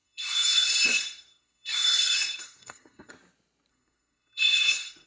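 Warning buzzer on a modified Elegoo robot car sounding in four short bursts, each under a second, as the robot drives forward. A few faint clicks come in the middle.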